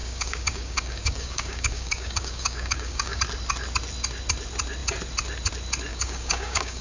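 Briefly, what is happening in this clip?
H.E. Boucher S62 two-cylinder marine steam engine running quietly on under two pounds of pressure.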